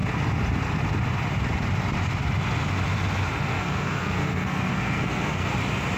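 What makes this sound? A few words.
dump truck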